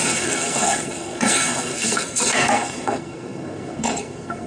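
Water poured into a hot steel pan of fried masala, sizzling with a hiss that dies away within about the first second. Then a metal spatula stirs the mix, clinking against the pan a few times.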